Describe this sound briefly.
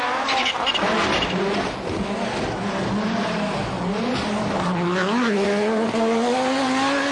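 Audi Sport Quattro S1 rally car's turbocharged 20-valve five-cylinder engine at full throttle, its note dipping and rising with gear changes.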